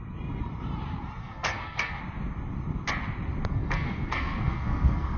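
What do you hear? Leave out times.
Pistol gunshots heard through a cell phone's microphone.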